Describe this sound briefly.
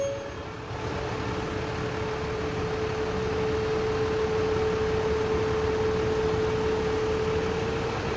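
A bus's basuri telolet air horn holding one long steady note.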